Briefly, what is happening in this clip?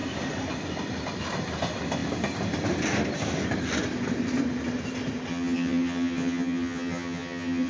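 Freight train hauled by two ČD electric locomotives (classes 363 and 163) rolling past with open wagons and towed Škoda metro cars, wheels clattering over the rail joints.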